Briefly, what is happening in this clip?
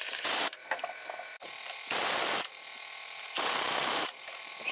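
Large pneumatic impact wrench hammering in repeated short bursts as it runs down and tightens the wheel nuts on a truck wheel, with quieter gaps between bursts. Light metallic clicks come first, as nuts are threaded on by hand.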